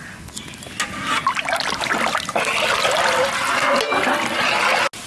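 Water at a rolling boil in a large metal kadai, stirred with a ladle: bubbling and sloshing with scattered clicks, growing louder about half a second in and cutting off suddenly near the end.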